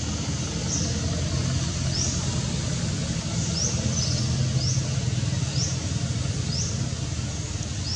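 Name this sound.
bird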